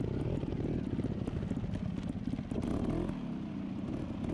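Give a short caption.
Dirt bike engine running at a steady throttle.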